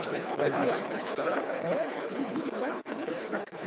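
Several people talking over one another in a crowded room: indistinct chatter.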